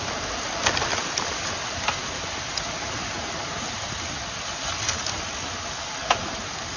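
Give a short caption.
Steady wind and rolling noise from a bicycle being ridden uphill, with a few sharp clicks or knocks scattered through it.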